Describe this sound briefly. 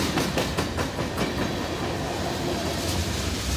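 Freight train of tank cars passing at speed, its wheels clacking over the rail joints over a steady rumble.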